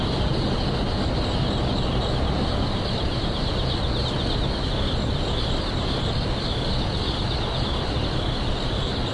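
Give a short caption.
A chorus of night insects: a steady, shrill, finely pulsing trill.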